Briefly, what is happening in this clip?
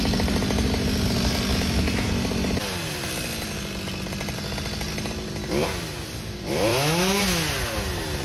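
Small petrol engines running.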